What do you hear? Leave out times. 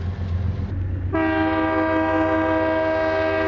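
Diesel freight locomotives' multi-chime air horns sounding a run of long blasts with a few short ones, over the low rumble of the locomotive engines and the rolling train.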